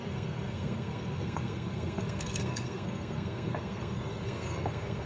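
Crushed mushrooms being tipped and pushed by hand from a plate into a pot of frying onions: soft rustling and a few light taps, over a steady low rumble.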